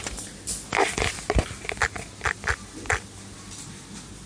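Light fingertip taps on a smartphone touchscreen while typing a search: about seven short clicks, irregularly spaced, over two seconds, then quiet room tone.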